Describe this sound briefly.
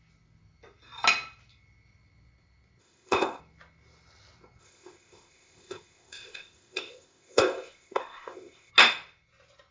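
A plate and a metal loaf pan knocking and clattering against each other as a baked cake is turned out of the pan.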